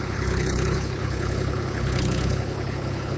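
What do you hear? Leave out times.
Farm tractor's diesel engine running under load while it pulls a tine cultivator through tilled soil, its pitch rising and falling as the throttle changes.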